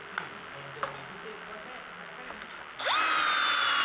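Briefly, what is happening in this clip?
Milwaukee M12 cordless drill boring two holes through a dowel jig's metal bushings into a wooden board.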